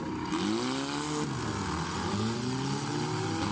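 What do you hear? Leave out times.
Engines of several demolition derby cars revving up and down on a dirt track, their pitch rising and falling over and over as they accelerate and back off.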